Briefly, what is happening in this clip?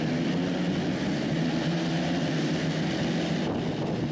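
A pack of 150 cc dirt-track racing karts running together at race speed, many small engines overlapping. Their pitch rises and falls as the karts accelerate down the straight and lift through the corners.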